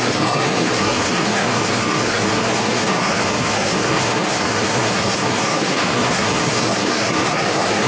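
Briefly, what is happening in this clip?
IBIS Smart-binder running in line with a Buhrs BB700, a dense, steady mechanical clatter and whir.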